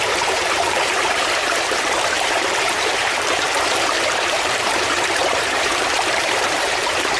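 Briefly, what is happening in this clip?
A steady, even hiss that does not change, with no separate sounds in it.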